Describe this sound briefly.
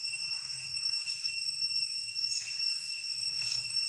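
Steady, high-pitched insect chorus shrilling without a break, with a few faint short sounds over it.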